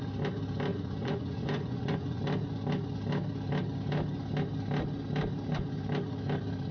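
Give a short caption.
A large truck's diesel engine idling loudly and steadily.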